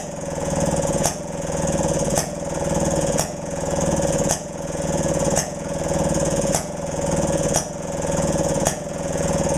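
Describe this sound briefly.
1928 Maytag Model 92 single-cylinder two-stroke hit-and-miss engine running.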